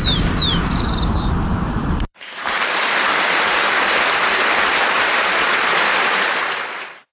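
Outdoor ambience with a few short falling bird chirps, cut off abruptly after about two seconds. It is followed by a steady rushing hiss, like water or wind, lasting about five seconds and fading out near the end.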